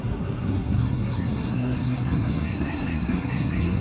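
A bird sings a rapid trill of evenly repeated high notes, starting about half a second in and stepping slightly down in pitch before stopping near the end, over a steady low rumble of background noise.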